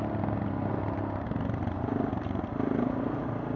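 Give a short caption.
Trail motorcycle engine running under way on a rough gravel track, its note rising and falling with the throttle, with a few knocks from the bike over bumps.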